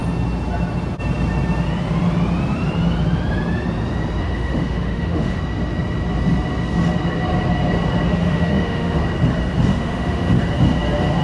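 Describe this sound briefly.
Metro-North M7A electric multiple-unit train pulling out.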